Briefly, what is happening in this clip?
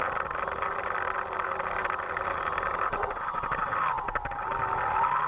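DJI Phantom quadcopter's electric motors and propellers whining steadily at close range, with gusty wind on the microphone.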